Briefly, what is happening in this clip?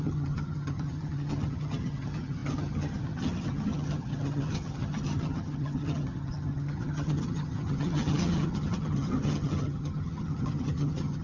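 A vehicle engine running steadily, a low hum with light rattling clicks throughout.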